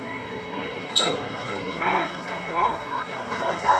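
Short shouts from players and sideline voices as a football play gets under way, with a sharp, high, brief cry about a second in. Under them runs a low steady hum from a diesel locomotive near the field.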